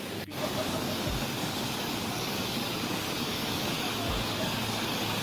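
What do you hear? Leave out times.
White water of a rocky mountain stream cascading over boulders close by: a steady, loud rush of water.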